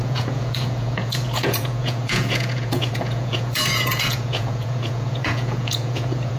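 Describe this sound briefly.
Stainless steel spoon and small metal bowls clinking and knocking as they are handled and set down on a wooden table.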